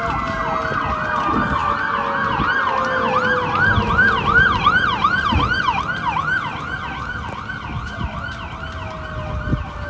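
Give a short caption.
Fire vehicle's siren on yelp as it drives past.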